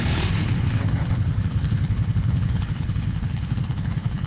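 Quad bike (ATV) engine running steadily at idle, a low, even pulsing.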